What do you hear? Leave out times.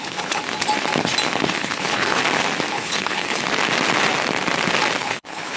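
Steady rain pattering, dense with many small close drop hits.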